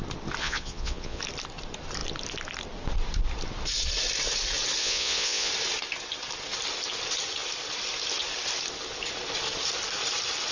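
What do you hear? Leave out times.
Wet squelching and dripping as masala-coated chicken pieces are squeezed and turned by hand in a steel bowl.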